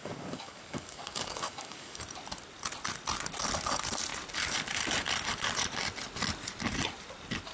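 A knife and fork cutting through the crisp fried breadcrumb crust of a potato croquette: a dense run of crackling crunches, loudest in the middle and thinning out near the end.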